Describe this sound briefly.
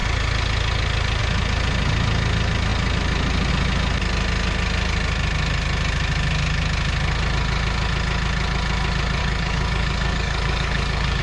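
Farm tractor engine running steadily close by while the front-end loader bucket presses down on the top of a wooden fence post to push it deeper into the ground.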